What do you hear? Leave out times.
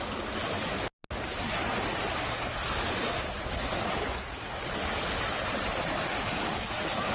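Small waves washing up a sandy beach and drawing back.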